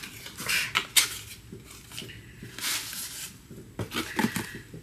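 Cardboard packaging rustling and items being handled and set down, with a sharp knock at the start and another about a second in.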